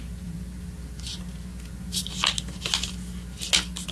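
A sheet of printer paper being folded and creased by hand: faint rustling with a few sharp paper crackles, three of them standing out in the second half.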